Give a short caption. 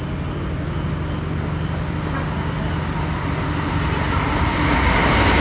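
JR E261-series limited express Saphir Odoriko passing straight through a station. The rushing rail noise.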